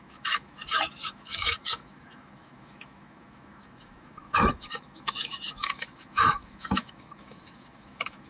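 Paper envelope being handled and opened by hand: a string of short paper rustles and crinkles, with two louder knocks a little past the middle.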